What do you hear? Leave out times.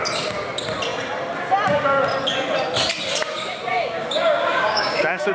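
A basketball bouncing on a hardwood gym floor during play, with sneakers squeaking and players' and spectators' voices echoing through the large gym.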